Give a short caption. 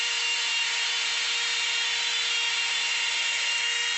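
DeWalt compact router working as a CNC spindle, running with a steady high whine while its bit routes a groove into a wood board. The pitch wavers slightly as the cut loads it.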